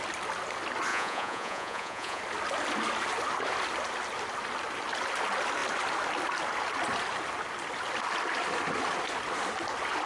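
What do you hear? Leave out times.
A fast-flowing river running high, rushing steadily over shallow rapids, with a few brief louder splashes.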